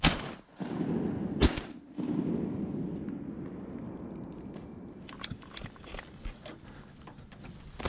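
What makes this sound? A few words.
shotgun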